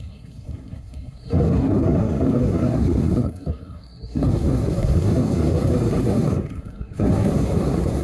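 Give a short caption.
Three long puffs of air blown through a metal fire-blowing pipe into burning charcoal, fanning the coals.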